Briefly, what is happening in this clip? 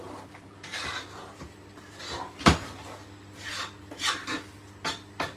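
Wooden spoon stirring and scraping through thick chili con carne in a metal pot, a continuous rubbing scrape.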